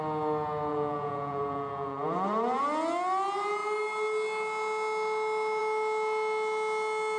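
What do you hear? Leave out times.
Rooftop electromechanical siren with a mushroom-shaped cap, sounding a test.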